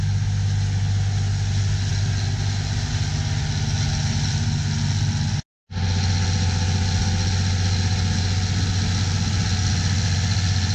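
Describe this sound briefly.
Allis Chalmers 4W-305 tractor's 12-litre six-cylinder diesel engine running steadily under load while pulling a disk ripper through the soil.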